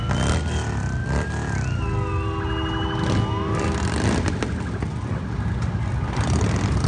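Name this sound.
motorcycle convoy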